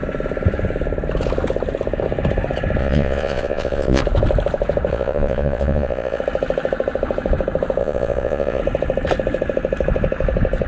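A boat engine running steadily, a fast even pulse with a hum, and a few sharp knocks from handling the line and catch in the wooden boat, the loudest about three and a half seconds in.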